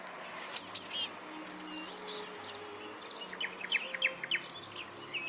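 Blue tits calling: a quick run of four loud, high chirps about half a second in, three more about a second later, then a softer, faster series of chirps around three to four seconds in.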